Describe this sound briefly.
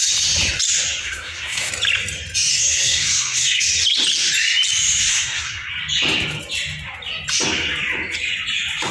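A small flock of budgerigars warbling and chattering without a break, with rapid chirps and short squawks layered over one another and the odd flutter of wings.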